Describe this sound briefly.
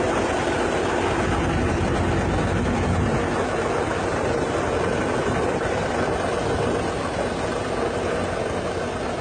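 Tractor engine running steadily while its mounted power sprayer blasts mist, with a rushing hiss over the deep engine note.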